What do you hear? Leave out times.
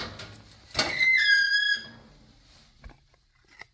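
Handling noises.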